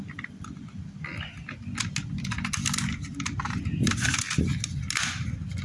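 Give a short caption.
Irregular clicks and light rattles of a Beretta-replica airsoft pistol being handled as its slide is fitted back onto the frame, over a steady low hum.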